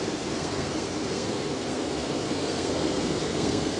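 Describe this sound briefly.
Ocean surf.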